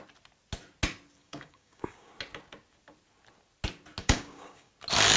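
Metal tools and fasteners clinking and knocking as they are picked up and set against the motorcycle's footrest bracket. Near the end a cordless electric ratchet starts running, spinning out a bracket bolt.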